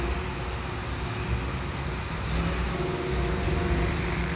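Street traffic: a steady low rumble of vehicle engines running.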